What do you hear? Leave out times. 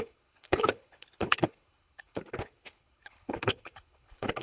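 Unispotter stud welder tacking pull studs onto a dented steel body panel.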